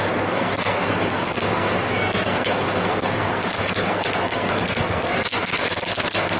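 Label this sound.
plastic wrapper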